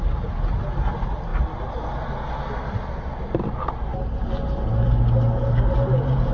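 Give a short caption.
A car driving slowly, heard from inside the cabin: a steady low engine and road rumble with tyre noise.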